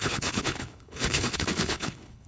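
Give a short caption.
Arctic fox scratching and digging at packed snow around an ice-fishing hole with its front paws.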